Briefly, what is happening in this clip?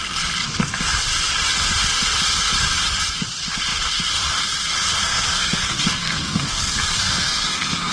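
Skis running and scraping over hard-packed snow at speed, mixed with wind rushing over the microphone as a loud, steady hiss.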